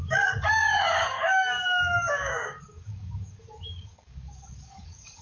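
A rooster crowing once, one long call of about two and a half seconds, starting just under half a second in.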